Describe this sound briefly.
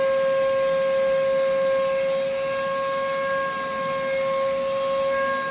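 Canister vacuum cleaner running steadily, its motor giving a high, unwavering whine over a rush of air as its hose nozzle is worked over a mattress.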